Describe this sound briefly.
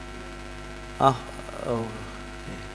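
Steady electrical mains hum from a stage sound system, with a few short, faint snatches of voice now and then.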